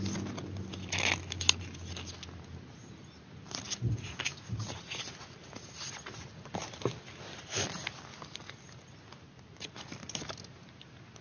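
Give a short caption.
Pages of a glossy album photobook being turned by hand: scattered soft paper flicks and rustles, faint.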